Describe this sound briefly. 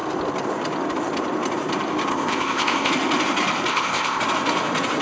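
A 7¼-inch gauge live-steam locomotive running along its track under steam.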